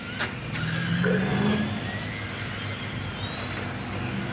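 Brushed electric RC touring cars racing, their motors whining and rising in pitch as they accelerate. Two sharp clicks come in the first second.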